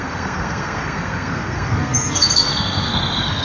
Soundscapes > Nature
Forest ambience 04
Stereo recording of forest with birds and cars in the background.
Bird, Birds, Birdsong, Day, Environment, Field-recording, Forest, Nature, Park, Peaceful, Traffic, Trees, Wind